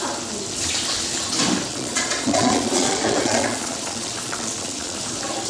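Broth of potatoes and napa cabbage simmering and bubbling in a wok, with a few short, louder clatters about halfway through.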